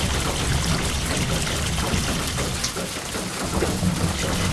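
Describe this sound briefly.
Water from the long metal spout of a watering can pouring and trickling onto potting soil in seeded pots, with two brief pauses.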